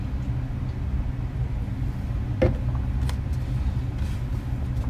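Steady low machinery hum, with a single short knock about two and a half seconds in.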